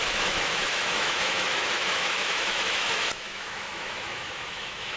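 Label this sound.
ocean waves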